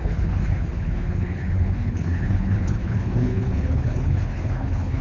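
A car engine running nearby, a steady low rumble whose pitch drifts slightly up and down.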